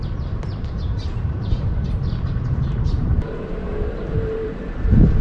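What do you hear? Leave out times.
Outdoor street ambience: a steady low rumble with many short, high bird chirps over the first two-thirds.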